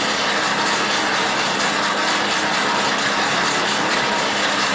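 Hand-cranked, geared centrifugal forge blower whirring steadily as it is turned, blasting air up through the bottom of a coal fire.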